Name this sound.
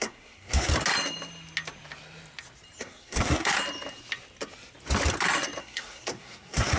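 pull starter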